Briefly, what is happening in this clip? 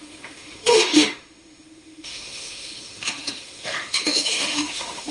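Metal spoon stirring and scraping chicken pieces around a metal pot, with clinks against the pot's side in several short bursts, over a light sizzle of the chicken frying in oil and onions.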